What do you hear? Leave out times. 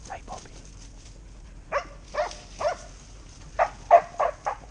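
Dog giving short yips and whimpers, about a dozen in quick irregular succession.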